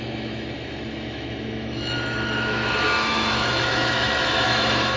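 Table saw starting and running with a steady whine that grows louder and brighter over the first two seconds or so, then holds steady. The saw is running for one of a series of shallow cove-cutting passes, with the blade raised a sixteenth to an eighth of an inch each pass.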